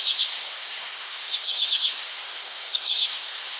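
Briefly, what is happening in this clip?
Insects calling.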